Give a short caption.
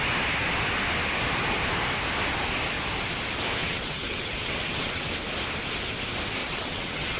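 Rocket engine firing: a steady, loud hiss of its exhaust jet.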